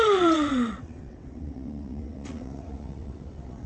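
A woman's drawn-out vocal gasp of shock, a falling "ohh" lasting about a second, then quiet room tone with one faint click about midway.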